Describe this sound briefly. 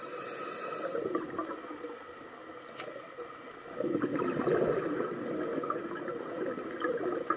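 A scuba diver's regulator underwater: hissing inhalations alternating with bubbling exhalations.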